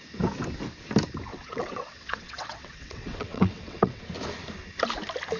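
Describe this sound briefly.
Irregular knocks and clatters against the hull of a small boat, with rope scraping, as a rope is tied around a pipe on the boat's side.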